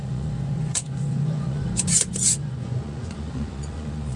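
Spring-loaded desoldering pump (solder sucker) snapping as it is fired on a soldering-iron-heated joint to suck molten solder from a circuit-board pad: a sharp click about a second in, then two or three quick clicks around two seconds. A steady low hum runs underneath.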